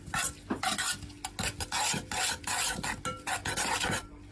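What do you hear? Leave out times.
Metal spoon beating eggs and chopped green onion in an enamel bowl, clinking against the bowl's sides in quick repeated strokes.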